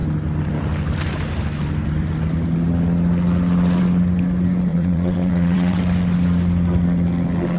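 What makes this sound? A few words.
boat engine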